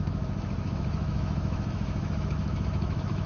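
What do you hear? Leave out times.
A small river boat's engine running steadily.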